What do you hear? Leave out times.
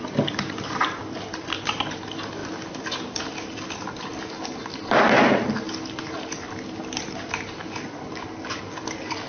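Baby macaques chewing jackfruit: faint, scattered smacks and clicks over a steady low hum.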